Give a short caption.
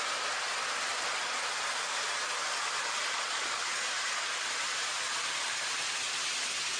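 O-scale tinplate model trains running on three-rail metal track: a steady rushing rattle of metal wheels on tinplate rails.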